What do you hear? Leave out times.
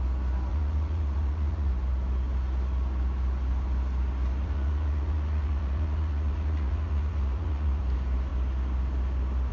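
Steady low rumble of a vehicle engine running, heard from inside the vehicle.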